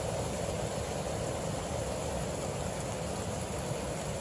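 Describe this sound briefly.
Heavy Pacific surf at high tide: a steady roar of breaking waves and foaming water washing up the beach, with no single crash standing out.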